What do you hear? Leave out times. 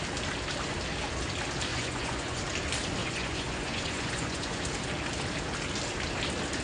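Steady rain falling.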